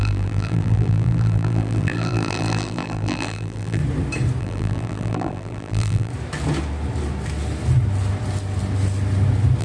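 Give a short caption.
Clicking and clattering of dish rack parts and rustling of their plastic wrapping as they are handled and sorted, over a low hum that comes and goes.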